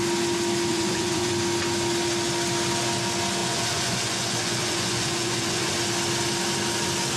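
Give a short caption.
Wravor WRC 1000 horizontal band sawmill running and sawing through a timber log, a loud steady noise with a constant hum.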